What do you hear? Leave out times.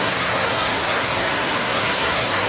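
Airbus A380's jet engines in reverse thrust during the landing rollout on a wet runway.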